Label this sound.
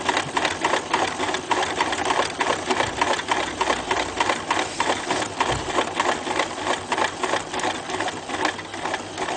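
sewing machine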